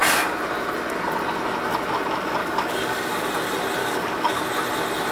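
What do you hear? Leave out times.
Drill press running with a freshly sharpened counterbore cutting dry into 1018 steel, the spindle fed down into the cut and backed off to break the chip; a steady motor hum.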